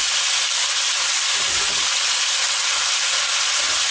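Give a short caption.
Cubes of beef chuck sizzling steadily in hot oil as they brown in an enameled Dutch oven, with a wooden spoon scraping and pushing the meat around a few times.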